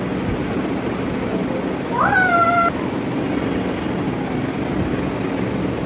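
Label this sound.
cat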